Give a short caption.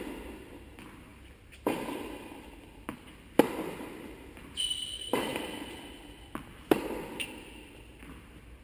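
Tennis rally.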